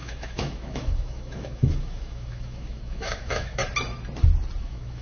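Clothes iron pressing and sliding over a fabric mask piece on an ironing board, with light scattered clicks, a quick cluster of clicks a little past the middle and a low thump near the end as the iron is lifted and handled.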